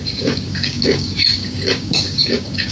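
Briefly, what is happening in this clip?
Close-miked chewing and wet mouth sounds of someone eating fried instant noodles.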